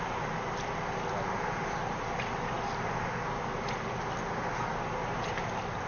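Water being poured from a metal can into a large plastic basin, one canful after another, splashing into the liquid already there, over a steady background hiss, with a few faint clicks of the can.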